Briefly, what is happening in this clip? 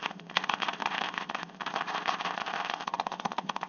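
Continuous fast typing on an Epomaker TH68 mechanical keyboard fitted with stock, unlubed Gateron Yellow linear switches: a dense, steady stream of keystrokes.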